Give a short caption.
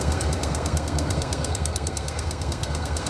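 Diesel locomotive engine running steadily close by, a deep rumble with a fast pulse to it.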